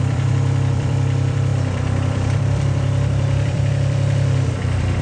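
Weedoo workboat's engine running steadily at about a third throttle while the loader arms raise the bucket. Its note dips briefly about one and a half seconds in and settles a little lower near the end.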